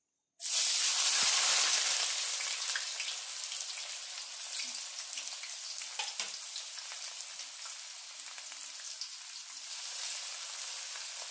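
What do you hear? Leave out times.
Sliced onions dropped into hot oil in a kadhai.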